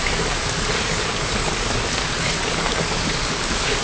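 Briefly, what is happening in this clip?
A steady, even hiss like falling rain, with faint light ticks scattered through it.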